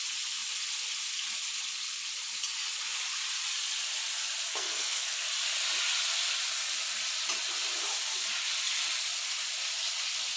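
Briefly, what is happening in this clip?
Indian mackerel (bangda) frying in oil in a grill pan, a steady sizzle throughout.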